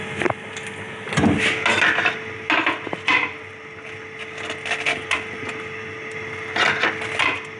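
Kitchen utensils and dishware knocking and scraping in a few short clusters of clicks, over a steady hum.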